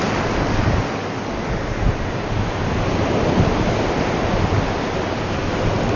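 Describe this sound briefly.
Sea surf washing and breaking in the shallows, with wind on the microphone.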